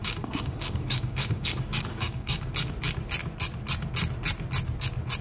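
Ratchet handle fitted with a screwdriver bit, its pawl clicking steadily at about five clicks a second as it is worked back and forth to undo a screw.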